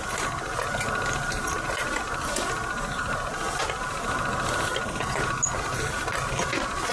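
Sticky lint roller rolled over a cat's fur, giving faint, irregular crackles and ticks as the adhesive sheet pulls at the hair, over a faint steady high hum.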